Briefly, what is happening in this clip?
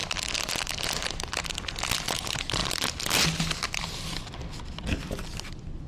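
Plastic snack wrapper crinkling and tearing as it is opened by hand.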